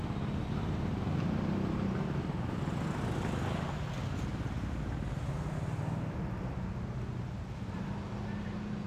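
A vehicle engine running close by with steady street traffic: a continuous low rumble with a hum whose pitch shifts a little now and then.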